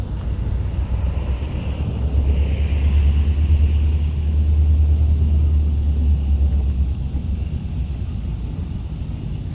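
Low rumble of a freight train during switching moves, swelling louder for a few seconds in the middle.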